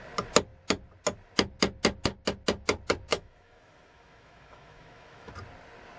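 Hammer tapping a metal punch held against the end of the old axe handle in the head's eye. About a dozen sharp metallic strikes come at roughly four a second and stop about three seconds in.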